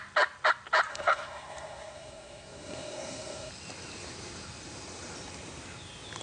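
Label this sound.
turkey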